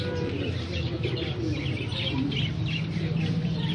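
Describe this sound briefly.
Many caged birds chirping at once, with low, dove-like cooing mixed in and a steady low hum underneath.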